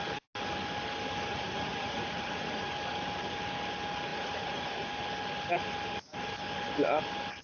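Steady hiss with a constant high whine over a video-call line, cut by three brief audio dropouts. A voice reading comes through only as faint fragments near the end, not clear enough to follow.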